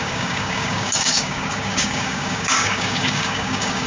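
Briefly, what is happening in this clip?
Metal spatula scraping and clinking against a metal kadai as salt is stirred into simmering methi aloo (potatoes with fenugreek greens).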